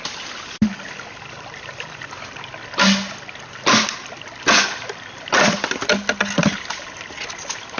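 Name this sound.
water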